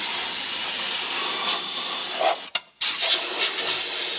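Rust-proofing spray gun hissing as it sprays Fluid Film through a flexible extension wand inside a vehicle frame rail, stopping briefly about three seconds in before carrying on.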